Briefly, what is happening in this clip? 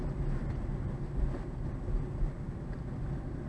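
Car driving: steady engine hum and road noise heard from inside the cabin.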